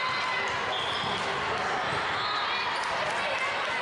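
Busy volleyball gym: volleyballs being struck and bouncing on hardwood floors, with sneakers squeaking and players' voices ringing through a large hall.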